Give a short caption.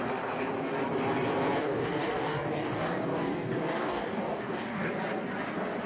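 Blue Angels F/A-18 Hornet jet flying overhead.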